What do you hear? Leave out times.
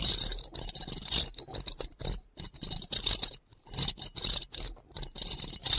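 Close-miked ASMR scratching: fast, irregular scraping strokes that follow one another almost without a break.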